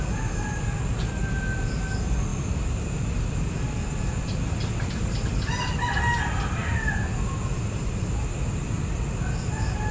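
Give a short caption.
Evening outdoor ambience: steady high-pitched insect chirring over a low rumble.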